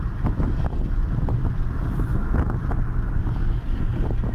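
Road and wind noise inside a moving car: a steady low rumble with wind buffeting the microphone and occasional light knocks.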